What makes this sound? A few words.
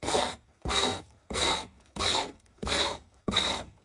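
hide scraper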